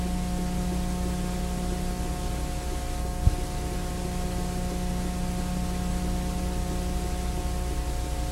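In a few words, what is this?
electrical hum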